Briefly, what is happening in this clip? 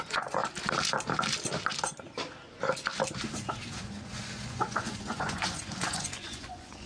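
Garlic cloves and green chillies being crushed with a stone roller on a flat grinding stone (sil-batta).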